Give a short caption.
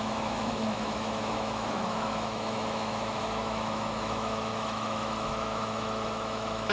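An engine running steadily.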